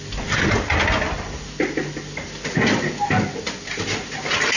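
Scattered knocks and clatters of things being moved about in an open refrigerator, about half a dozen short sounds spread over a few seconds.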